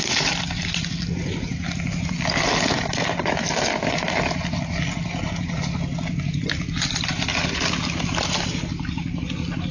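Dry fallen leaves crackling and rustling in bursts, loudest in the first half, as they are stepped on and moved. Under it runs a steady low motor hum.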